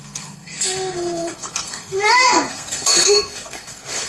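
A spoon clinking against a cereal bowl several times, the loudest clinks about three seconds in, with a toddler's two short babbled vocalizations in between.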